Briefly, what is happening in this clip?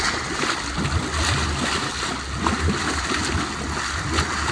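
Toyota Tundra pickup driving through water, its wheels churning and splashing, with the truck's engine running as a low rumble underneath.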